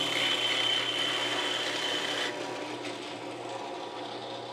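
Drill press running, a large-diameter bit boring into a wooden block with a high whining cut. About halfway through, the cutting noise stops while the motor keeps humming.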